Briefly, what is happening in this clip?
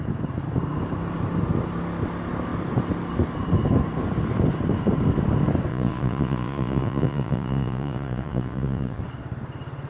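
Motor scooter engine running while riding, with wind buffeting the microphone.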